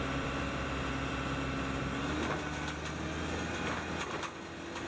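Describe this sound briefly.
Ice-drilling rig's engine running steadily while its auger grinds down through sea ice.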